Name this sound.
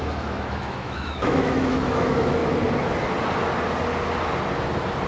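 ambient noise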